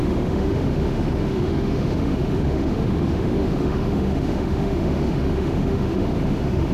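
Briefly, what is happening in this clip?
Scania Citywide LF city bus heard from inside the passenger cabin: a steady low engine and running drone, with a few faint rattling ticks.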